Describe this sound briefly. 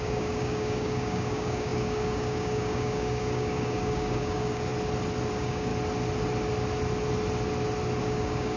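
Steady, unbroken drone of running machinery around an automatic weighing and bagging scale, with a constant two-note hum over a wide noise. It stays level with no starts or stops while sacks are filled.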